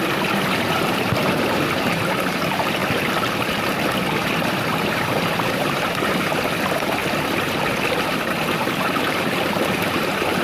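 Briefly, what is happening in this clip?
Shallow rocky creek running steadily over stones, an even babble of flowing water.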